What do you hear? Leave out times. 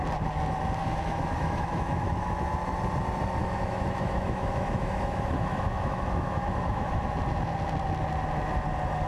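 Kawasaki Zephyr's air-cooled inline-four engine running on the move, its pitch rising and falling as the throttle opens and closes through the bends.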